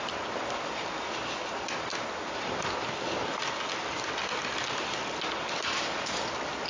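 Small screwdriver driving screws into a laptop screen's metal side bracket, giving sparse, irregular light clicks and ticks, the sharpest about five and a half seconds in.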